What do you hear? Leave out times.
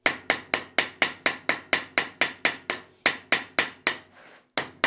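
Hand hammer peening over a rivet on a small steel latch part clamped in a bench vise.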